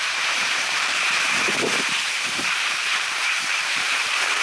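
Steady rushing hiss of sliding over groomed snow on a downhill run, mixed with wind on the microphone.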